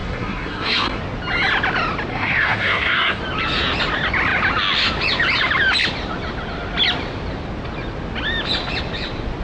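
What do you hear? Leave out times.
Birds chirping and calling, many short overlapping chirps coming in busy stretches with quieter gaps between.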